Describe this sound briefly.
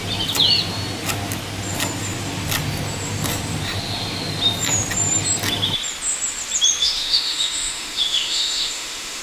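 Kitchen knife chopping fresh coriander on a wooden chopping board, heard as scattered light taps, while birds chirp repeatedly in the background.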